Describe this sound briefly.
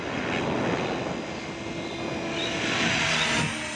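Gaui X5 radio-controlled helicopter flying aerobatics overhead, its rotor noise swelling and fading as it manoeuvres.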